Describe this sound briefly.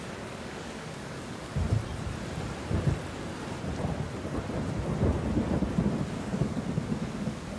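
Steady rain falling.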